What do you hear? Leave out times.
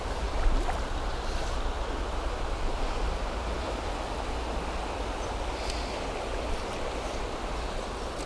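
Shallow river running over a stony bed: a steady rush of flowing water.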